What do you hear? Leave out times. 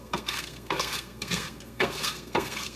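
A spatula stirring Cheerios in a frying pan.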